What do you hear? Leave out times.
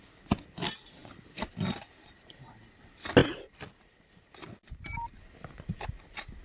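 Hand digging in stony soil: irregular scrapes and knocks of a small digging tool and hands working earth and rock.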